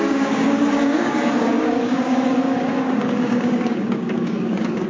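A pack of Legends race cars, with Yamaha four-cylinder motorcycle engines, passing at speed and drawing away down the straight. Several engines run at high revs together, their notes layered.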